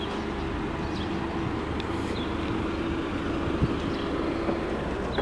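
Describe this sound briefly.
Steady outdoor background hum with a faint held tone.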